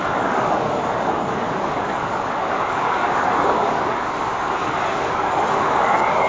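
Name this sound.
waterfall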